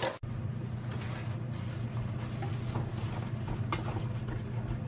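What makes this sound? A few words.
food preparation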